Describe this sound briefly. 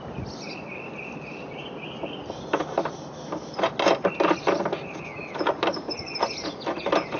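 Sharp clicks and knocks as the clamp of a Jandy CL580 cartridge pool filter is fitted around the tank and lid and pressed together, coming in three clusters. Birds chirp in the background.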